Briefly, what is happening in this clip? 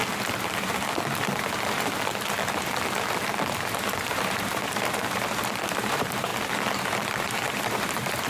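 Steady rain falling on a tent, a dense patter of close drop taps over an even hiss.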